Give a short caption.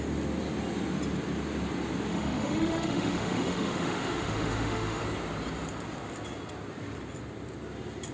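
A steady low background rumble.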